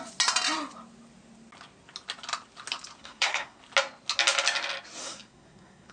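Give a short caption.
Flat white chocolate wafers clinking against a small glass cup and spilling onto a tabletop, in a run of quick light clicks and clatters, with plastic crinkling.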